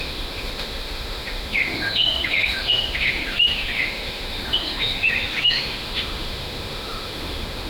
TaoMi Village, Nantou County - Birdsong
Birdsong
Binaural recordings
Sony PCM D100+ Soundman OKM II
Puli Township, Nantou County, Taiwan